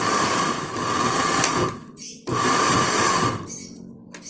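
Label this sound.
blender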